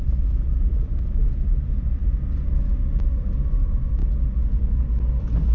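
Car driving slowly, heard from inside the cabin: a steady low rumble of road and engine noise, with a few faint ticks.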